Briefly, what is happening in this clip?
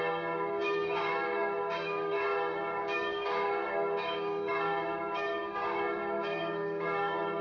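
Church bells ringing a peal: a steady run of struck strokes, each ringing on into the next over a lingering hum.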